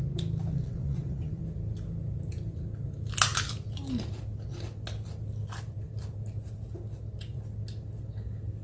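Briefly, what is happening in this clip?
Close chewing and mouth sounds of a person eating rice and fish with their fingers, with many small clicks and smacks scattered throughout.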